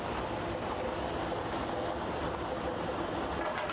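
Lottery draw machine running steadily: its air blower and the numbered balls rattling around inside the clear chambers.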